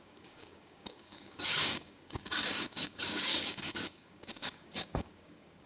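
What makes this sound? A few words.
scratching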